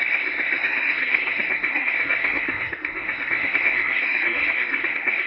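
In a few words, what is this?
sound module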